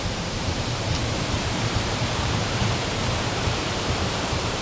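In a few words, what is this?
stream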